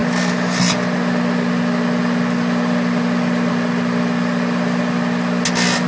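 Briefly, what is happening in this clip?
Galanz microwave oven running with a steady low hum while a metal fork inside arcs.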